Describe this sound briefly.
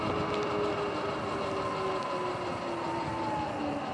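Sur-Ron electric dirt bike's motor and drivetrain whining in several tones that rise and fall together as the bike speeds up and slows, over a steady hiss.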